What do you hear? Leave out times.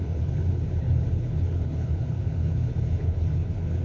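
Steady low rumble of tower crane machinery heard inside the operator's cab while a load is lowered, with faint whining tones that slide slowly in pitch.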